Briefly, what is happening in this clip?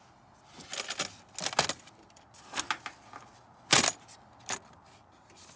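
Plastic air filter housing of a 7.3 Powerstroke's AIS intake being closed by hand: a series of sharp clacks and metallic clicks as the lid is seated and its metal spring clips are snapped shut.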